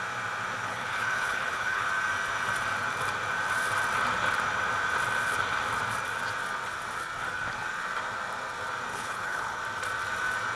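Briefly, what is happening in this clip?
Snowmobile engine running steadily at trail speed, heard from aboard the sled, with a high steady whine over a rushing hiss of wind and track noise; the engine note swells and eases slightly but never stops.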